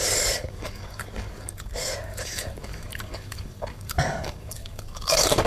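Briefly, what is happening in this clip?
Close-miked crunching and chewing of pani puri, the crisp fried puri shells breaking up in the mouth in repeated bursts.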